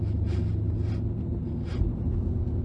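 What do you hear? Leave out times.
6.1-litre HEMI V8 of a Dodge Challenger SRT-8 cruising at low revs in a high gear, heard from inside the cabin as a steady low rumble with road noise.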